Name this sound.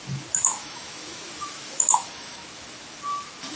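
computer mouse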